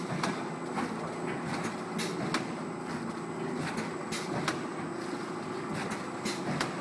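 Automatic Alu-PVC blister packing machine running: a steady mechanical hum broken by sharp clacks every second or so, often in pairs, as its stations stroke, with a thin high-pitched whine underneath.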